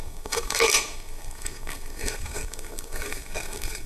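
Hands handling small gift items and their packaging: scattered rustles and clicks, with one sharper burst of rustling just under a second in.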